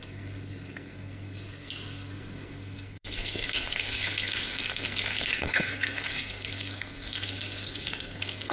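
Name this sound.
deep frying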